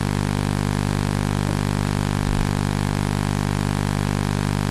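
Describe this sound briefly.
Steady low hum with hiss from the hall's sound system, a stack of even low tones that holds without change.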